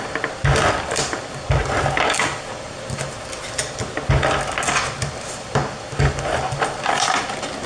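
Crafting supplies and a plastic handheld tool being handled and set down on a tabletop: irregular light clicks, paper rustles and knocks, with the loudest knock near the end.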